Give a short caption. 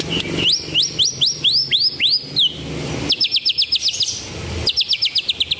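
White-rumped shama singing in bursts of fast, canary-like trills of rapidly repeated high notes.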